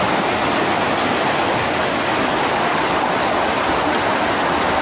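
Fast-flowing river rushing over rocks, a steady wash of water noise.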